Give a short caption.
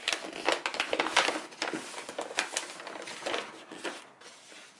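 Wrapping paper rustling and rubbing as hands fold it around a box and smooth it flat, in irregular strokes.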